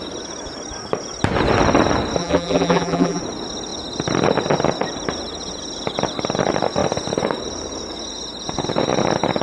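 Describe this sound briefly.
Aerial firework shells bursting.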